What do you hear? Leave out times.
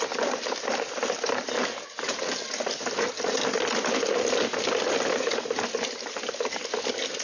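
Plastic toy dump trucks rolling over gravelly dirt, their wheels giving a dense, continuous crunching and clicking on the grit and small stones.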